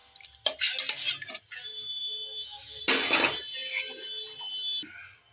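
Metal ladle clinking and scraping against an aluminium cooking pot, with sharp clicks about half a second in and a louder noisy scrape about two and a half seconds in.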